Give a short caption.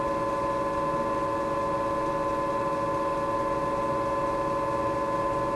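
Steady hum of a running egg incubator, several fixed tones held evenly.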